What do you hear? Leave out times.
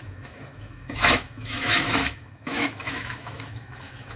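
Steel slotted spatula stirring and scraping thick mutton curry against the sides of a clay pot, in several irregular scraping strokes.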